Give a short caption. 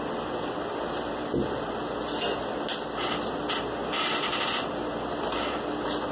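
Cardboard pieces being handled and fitted onto a cardboard model.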